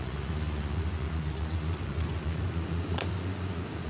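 Steady low outdoor rumble with a light hiss, and a single sharp click about three seconds in.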